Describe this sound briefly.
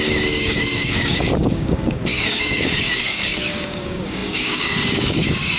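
Milwaukee M18 Fuel cordless chainsaw cutting overhead cedar branches in three bursts of high whine, its pitch wavering as the chain bites, with cracks and rustles of branches between the cuts.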